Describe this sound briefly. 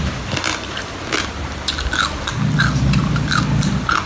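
Close-up mouth sounds of a person chewing a mouthful of lomi noodle soup: many small, sharp smacks and clicks throughout. A low hum comes and goes in the background.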